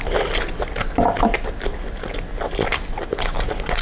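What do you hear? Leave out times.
Close-miked eating: biting, tearing and chewing braised meat off rib bones, with many short, irregular clicks of mouth and teeth.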